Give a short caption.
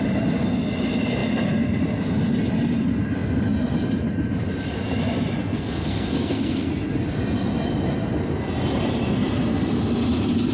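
Double-stack intermodal container well cars of a freight train rolling past at track side, a steady loud rumble with a clatter of wheels over the rail joints.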